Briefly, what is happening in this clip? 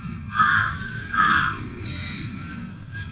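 A bird calling outdoors.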